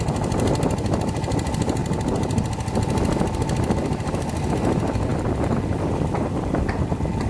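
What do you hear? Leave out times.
Long-tail boat's engine running steadily under way, a loud, rapid, even chugging heard from on board.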